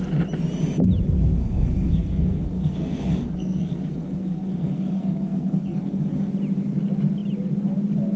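A steady low hum with one sharp knock about half a second in, and a few faint, short, high chirps of small birds.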